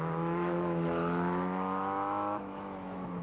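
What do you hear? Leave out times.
Formula Ford single-seater race car engine running hard under acceleration.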